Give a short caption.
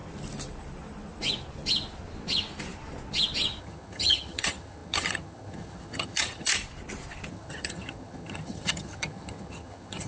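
Sharp plastic clicks and taps from small toy vehicles being handled and turned in the hands, scattered irregularly with some in quick pairs.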